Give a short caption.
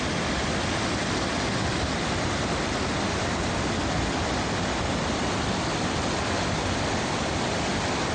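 River water pouring over a low concrete dam and churning through whitewater below: a loud, steady rush of water.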